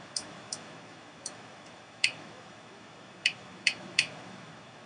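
Irregular series of light, sharp clicks, about eight in five seconds, the last three close together near the end.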